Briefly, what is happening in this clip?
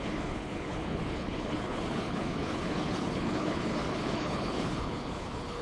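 Large car ferry's machinery running with a steady, loud rumble as it manoeuvres at the berth.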